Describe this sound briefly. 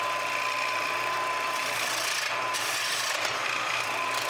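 Wood lathe spinning a maple blank while a hand-held turning tool cuts it, a steady scraping shave over the low hum of the lathe, as the blank is turned down to about 2 inches.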